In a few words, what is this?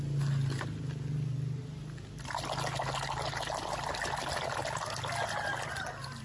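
water splashing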